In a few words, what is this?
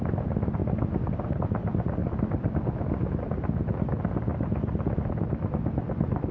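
tractor engine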